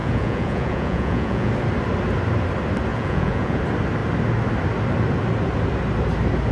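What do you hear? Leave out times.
Steady, even rumbling background noise with no distinct events: the hall's ambience while the diver is still.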